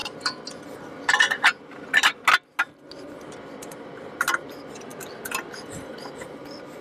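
Sheet-metal clinks and clanks as a bandsaw's upper wheel cover is fitted into place and its retaining knob turned, a dozen or so sharp knocks spread irregularly, over a steady low hum.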